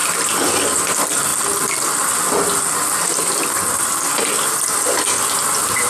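Wooden spatula stirring rice and water in a pot, the liquid sloshing with a few light knocks against the pot, over a steady hiss.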